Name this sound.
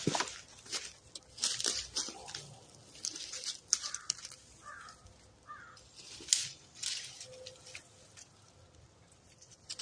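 branches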